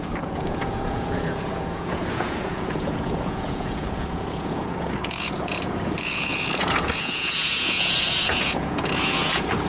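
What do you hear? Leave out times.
Trolling reel on a rod fighting a king salmon.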